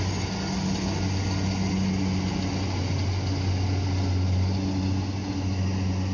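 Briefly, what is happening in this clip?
Kubota DC68 King Pro rice combine harvester cutting paddy: its diesel engine runs with a steady low hum over the noise of the cutting and threshing machinery.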